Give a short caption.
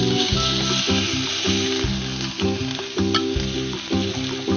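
Vegetables sizzling on the Starfrit Rock smokeless indoor grill's ridged grill plate, a steady hiss, with a few light clicks of metal tongs as pieces are moved.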